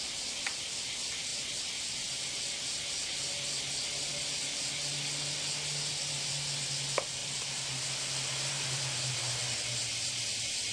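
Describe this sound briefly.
Steady high hiss.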